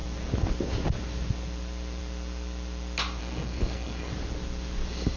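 Steady low electrical mains hum, with a few faint knocks and one sharp click about three seconds in.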